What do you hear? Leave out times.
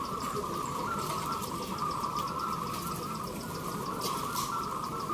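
Many zebra doves cooing at once, their overlapping coos merging into one continuous chorus, with a fast, even high ticking above it.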